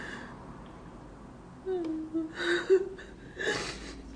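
A woman crying: a wavering, whimpering sob a little past halfway, broken by sharp gasping breaths.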